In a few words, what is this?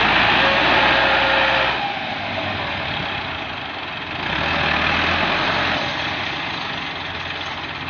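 tractor engine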